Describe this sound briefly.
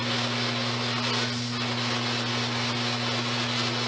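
Steady low hum under an even hiss of background noise.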